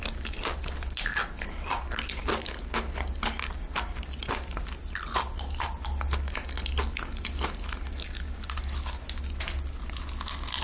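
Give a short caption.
Close-up eating of a crisp, custard-filled crocanche (craquelin-topped cream puff): bites and open chewing with many small crackling crunches of the crusty shell, over a low steady hum.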